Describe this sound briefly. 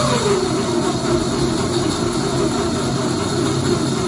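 Cleaveland/Price TPC3 motor operators driving 500 kV, 3,000 A disconnect switch blades closed.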